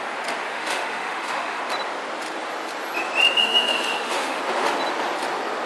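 Busy city road traffic: buses and cars passing in a steady rush of engine and tyre noise. A short high-pitched squeal sounds for about a second midway through.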